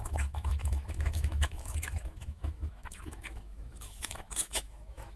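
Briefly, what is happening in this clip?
Close-up mouth sounds of a person biting and chewing crunchy raw green vegetables with rice: dense, irregular wet crunches and clicks throughout.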